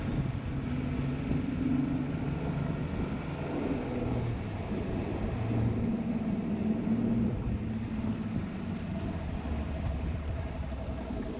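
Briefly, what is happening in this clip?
Bass boat outboard motor running at low speed, a steady low rumble with wind and water noise.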